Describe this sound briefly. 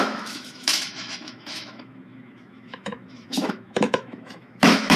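Hammer driving small nails into the wooden pieces of a kit.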